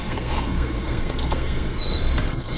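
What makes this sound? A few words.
computer mouse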